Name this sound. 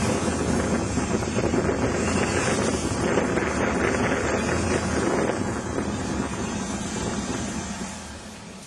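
car engine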